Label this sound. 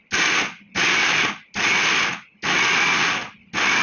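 mixer grinder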